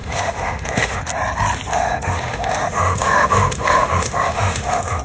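Elderly Labrador retriever's loud, heavy rasping breathing, about two breaths a second: the noisy, strained airflow of laryngeal paralysis, where the larynx fails to open as the dog breathes in.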